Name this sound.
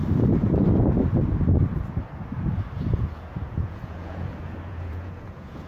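wind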